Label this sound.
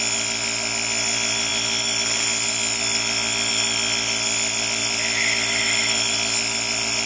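nebulizer compressor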